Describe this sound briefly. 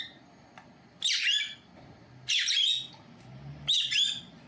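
Lovebird calling over and over.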